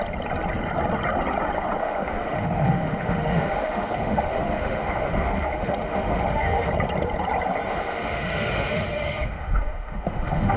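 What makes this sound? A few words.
scuba bubbles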